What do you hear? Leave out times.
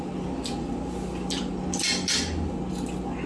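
Fork and spoon clinking lightly against a dinner plate a few times.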